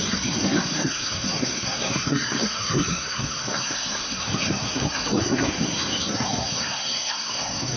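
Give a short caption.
Tropical rainforest dawn chorus: a steady high insect drone.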